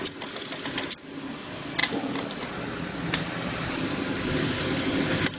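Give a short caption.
Industrial belt sander running with a steady gritty hiss over a low hum, broken by scattered sharp ticks.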